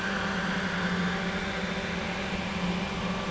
Rose Garden, Yambol, Bulgaria - water pumps
underground water pumps filling an artificial pond